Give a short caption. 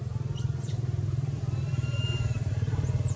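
A small engine running steadily nearby, a continuous low rumble with a fast even pulse. A few short, high chirps rise and fall over it.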